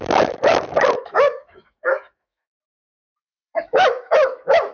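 A dog barking: a quick flurry of barks, a pause, then a run of about five barks near the end, roughly three a second.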